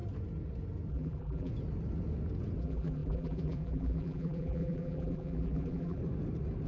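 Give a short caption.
Airliner's wing-mounted jet engine and the rush of the landing rollout, heard inside the cabin.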